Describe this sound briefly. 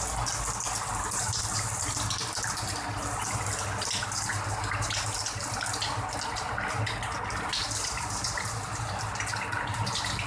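Light drizzle falling on a pond and surrounding grass: a steady soft hiss with many small, sharp ticks of single drops landing.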